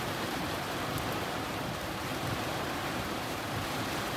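Heavy rain pelting a car's roof and windshield, heard from inside the car: a steady, dense hiss.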